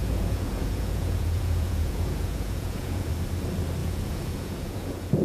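Small oxy-acetylene torch flame hissing steadily, faint, with a low hum underneath, as it heats a work-hardened copper strip to anneal it. Near the end a short, louder, muffled sound.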